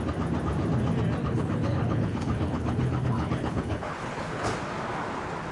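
Perley A. Thomas 900-series streetcar running along the rails, heard from inside the car, with passengers talking faintly. About three and a half seconds in, the heavy low running sound drops away, leaving a lighter steady noise.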